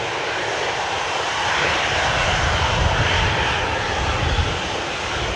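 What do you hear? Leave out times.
Jet airliner engines running as a Southwest Boeing 737-700 rolls along the runway.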